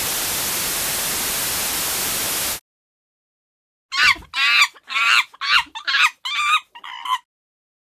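Steady hiss of white noise that cuts off suddenly after about three seconds. After a pause comes a run of about seven short, high-pitched chimpanzee screeches, each bending in pitch.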